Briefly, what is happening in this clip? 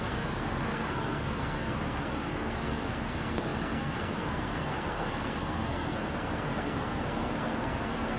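Road traffic: a steady hum of car tyres and engines.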